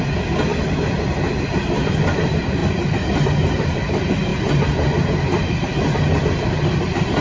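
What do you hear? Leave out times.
Freight train of coal hopper wagons rolling past at slow speed: a steady rumble of wheels on rail, with a faint high whine over it.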